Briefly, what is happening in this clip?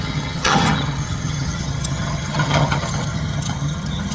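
Hitachi hydraulic excavator's diesel engine running steadily, with metallic clanks and knocks from its steel tracks and bucket as it works loose dirt.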